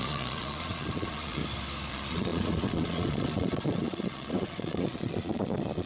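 Yanmar tracked rice combine harvester's engine running steadily at a distance. From about two seconds in, irregular gusts of wind buffet the microphone and rumble over it.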